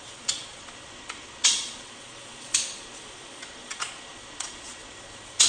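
Sharp plastic clicks and knocks from a laptop's battery release latches being slid and the battery pack being worked out of its bay. There are about six separate clicks, with a loud one about one and a half seconds in and the loudest near the end.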